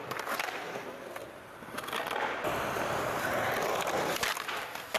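Skateboard wheels rolling and carving across a concrete bowl, a steady grinding roll with knocks of the board and trucks, two sharp ones near the end.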